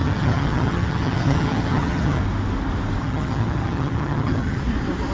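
Steady street traffic noise with a low motor hum that swells for a couple of seconds about a second in.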